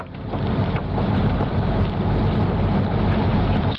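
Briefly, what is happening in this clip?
Wind buffeting the microphone over the steady hum of the charter boat's engine as it motors along.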